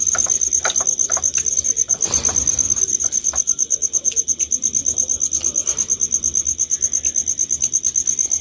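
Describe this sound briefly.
Crickets trilling, a continuous high-pitched pulsing trill, with scattered soft clicks from hands eating rice and egg curry off steel plates.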